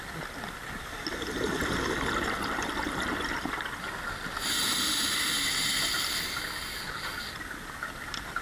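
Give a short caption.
A scuba diver breathing underwater through a regulator.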